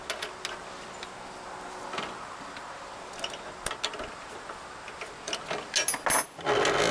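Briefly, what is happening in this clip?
Hands working at a drill press, with scattered clicks and knocks of metal parts and a metal tin being handled on the cast-iron table.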